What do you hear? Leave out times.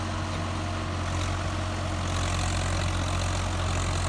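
Swaraj 855 tractor's three-cylinder diesel engine working under load at about 1600 rpm, pulling a 7 ft super seeder through straw stubble.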